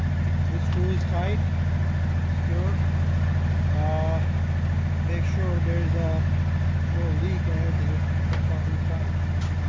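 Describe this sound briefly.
Semi truck's diesel engine idling steadily, a deep even rumble.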